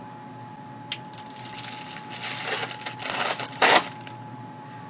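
Plastic Amazon bubble mailer being opened: a click, then crinkling and tearing of the plastic, ending in one short loud rip just before the four-second mark.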